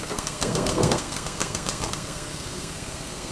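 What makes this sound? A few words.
stove igniter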